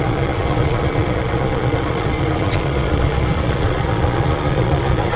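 Amusement-ride tractor car's drive motor running steadily as it travels along its guide track: an even hum with a low rumble.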